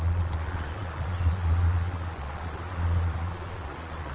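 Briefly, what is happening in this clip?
Outdoor rumble, most likely wind buffeting the microphone, swelling and easing.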